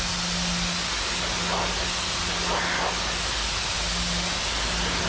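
Pressure washer jet spraying water against the painted steel wall of a shipping container: a steady hiss of spray, with a faint low hum underneath that breaks off briefly a few times.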